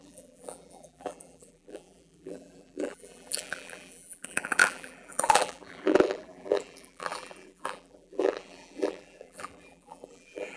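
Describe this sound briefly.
Close-miked biting and chewing of a hard, crunchy food.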